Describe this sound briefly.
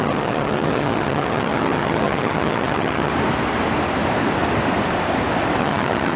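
Water of a stream rushing steadily.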